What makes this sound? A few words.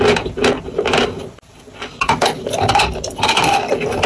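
chewing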